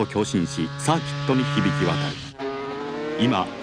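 Two-stroke 500cc Grand Prix racing motorcycle engines revving hard, their pitch sweeping up and down in quick succession as the bikes brake and accelerate through a corner. The sound cuts off sharply about two and a half seconds in, then picks up again.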